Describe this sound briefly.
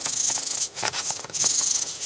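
Metal painter's scraper dragged in repeated strokes over the paper liner of an adhesive transfer sheet on a glass plate, a dry scratchy rubbing, pressing the adhesive down to push out air bubbles.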